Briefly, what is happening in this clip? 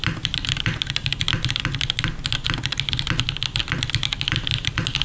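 Continuous fast typing on a custom tenkeyless mechanical keyboard: lubed SP-Star Polaris White linear switches on a polycarbonate plate, burger top mount with no foam, GMK Ursa doubleshot ABS keycaps, giving a quick stream of key clacks.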